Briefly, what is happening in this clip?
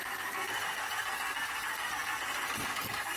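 Laverda V6 prototype's 90-degree 995.5 cc V6 engine idling steadily, with a fast, even beat.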